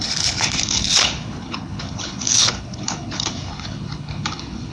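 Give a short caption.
Cardboard backing of a pencil blister pack being torn open by hand: a long run of short rips, scratches and sharp clicks with crinkling in between.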